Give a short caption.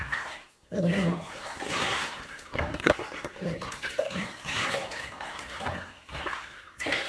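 Shallow bathwater in a bathtub splashing and sloshing as a piglet is washed by hand, the splashing coming and going unevenly.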